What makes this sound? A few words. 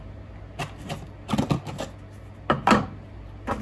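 pouring granules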